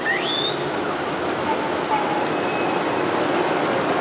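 Steady background hiss and room tone of an old recording, with a faint short rising chirp about a third of a second in and a faint thin tone around the middle.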